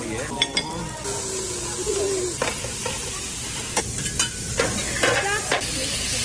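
Chicken, steak and shrimp sizzling on a steel hibachi griddle, with a number of sharp clicks and scrapes as the chef's metal spatula strikes the hot plate.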